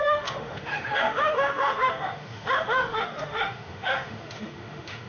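A dog whimpering and yipping: one drawn-out high-pitched whine at the start, then short strings of quick high cries that stop about four seconds in.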